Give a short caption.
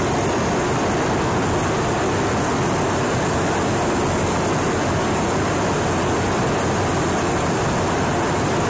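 Loud, steady rushing noise of jet aircraft in flight.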